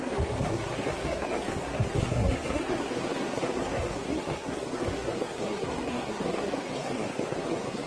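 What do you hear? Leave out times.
River water running over rocky shallows, a steady rushing.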